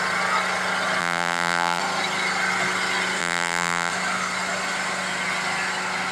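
A steady mechanical hum under an even hiss, unchanging throughout.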